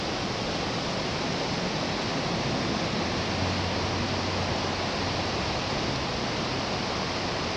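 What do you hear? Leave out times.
Creek water running over a shallow riffle: a steady rushing hiss.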